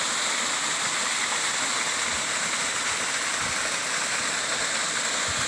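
Waterfall pouring down a rock face into a plunge pool: a steady rush of falling, splashing water.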